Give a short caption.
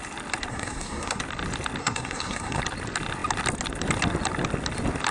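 Hand-cranked recumbent handcycle rolling along asphalt, its chain and drivetrain rattling and clicking over steady tyre noise.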